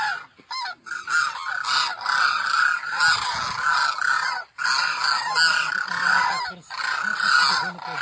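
A flock of cranes calling, many overlapping calls at once in a dense, continuous chorus, with a couple of brief breaks.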